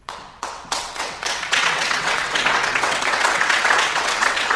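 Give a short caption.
Audience applauding.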